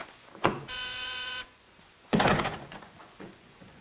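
A short office buzzer sounds once for under a second, the intercom signal of a visitor waiting, between a light knock and a louder door thump about two seconds in.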